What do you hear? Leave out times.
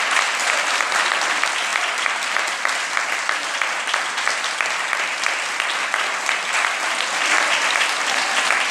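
Audience applauding.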